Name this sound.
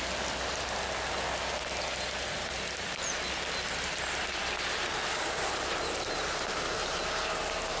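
ambience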